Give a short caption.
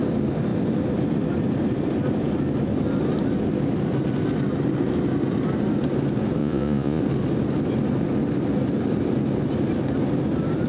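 Steady roar of jet engines and rushing air heard from inside an airliner's cabin as it climbs after takeoff.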